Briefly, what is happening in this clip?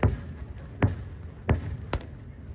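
Aerial fireworks shells bursting one after another in a sharp, irregular string of bangs, with a low rumble between them.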